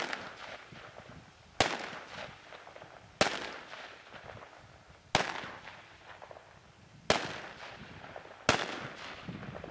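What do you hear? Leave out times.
Aerial fireworks going off.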